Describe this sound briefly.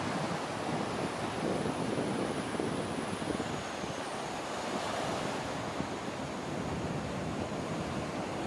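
Ocean surf breaking and washing up a sandy beach, a steady rushing noise, with wind on the microphone.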